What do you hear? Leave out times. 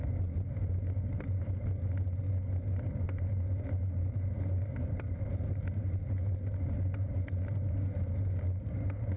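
Steady low rumble of wind buffeting and road vibration picked up by a seat-post-mounted GoPro Hero 2 on a moving bicycle.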